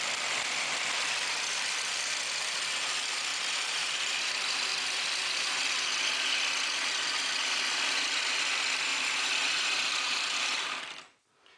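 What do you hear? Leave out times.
Homemade aluminium crankshaft-and-connecting-rod machine, driven by an electric motor through a gear transmission, running fast with a steady dense whir and clatter.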